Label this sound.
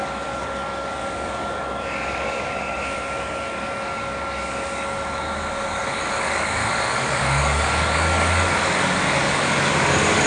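diesel railcar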